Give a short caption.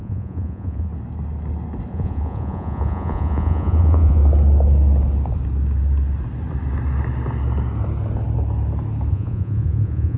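1975 Norton Commando 850's 828cc parallel-twin engine riding past.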